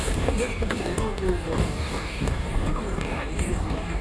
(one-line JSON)
{"title": "Yzeure, Place Jules Ferry, Ca glisse !", "date": "2010-12-30 16:58:00", "description": "France, Auvergne, Yzeure, skating rink, Binaural recording", "latitude": "46.57", "longitude": "3.35", "altitude": "237", "timezone": "Europe/Paris"}